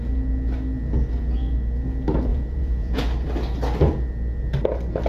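A few separate knocks and clunks of kitchen handling, like a cupboard door or a bowl being set down, over a low steady hum.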